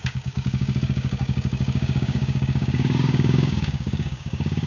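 A vehicle's engine running with a rapid, even pulse as it pulls away, rising in revs to its loudest about three and a half seconds in, dropping off sharply just after four seconds, then picking up again.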